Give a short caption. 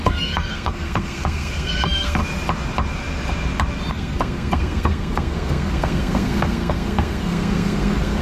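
Cleaver chopping meat on a wooden block.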